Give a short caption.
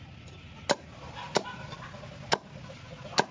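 Knife chopping down through crispy fried pork belly onto a wooden cutting board.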